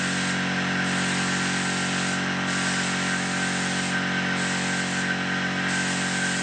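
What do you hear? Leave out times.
Gravity-feed air spray gun spraying paint: a steady hiss of air and atomised paint, dipping briefly now and then, over a steady hum.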